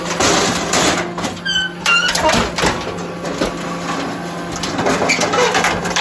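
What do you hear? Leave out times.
Ludong hydraulic scrap metal shear at work.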